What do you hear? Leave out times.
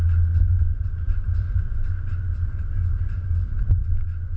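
Inside a moving car's cabin: steady low engine and road rumble while driving through town, rising and falling a little in level.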